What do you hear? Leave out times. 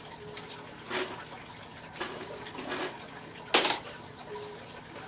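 Water sloshing and dripping in a few short splashes.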